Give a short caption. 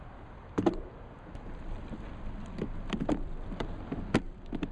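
Mountain bike heard from a frame-mounted camera as the rider sets off.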